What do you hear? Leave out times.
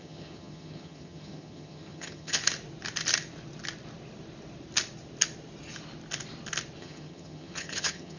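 Stickerless plastic 3x3 speed cube being turned by hand.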